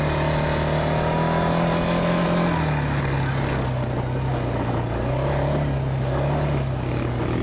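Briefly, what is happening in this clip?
Quad bike (ATV) engine running under way, its pitch rising and falling as the throttle is opened and eased.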